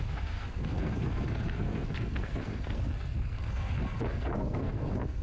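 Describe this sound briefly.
Wind buffeting the microphone over the rumble and clatter of a Rocky Mountain Slayer Carbon 50 mountain bike riding a dirt trail, with tyre noise and many small knocks and rattles from the bike.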